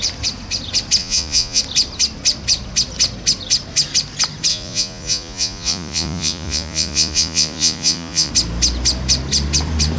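Common blackbird giving its rapid, repeated 'chink' alarm call, about five sharp notes a second without a break. The uploader takes it to be an alarm at her presence.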